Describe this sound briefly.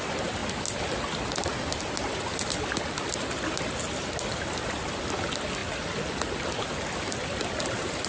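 Small stick campfire crackling with sharp, scattered pops and snaps over the steady rush of a fast-flowing creek.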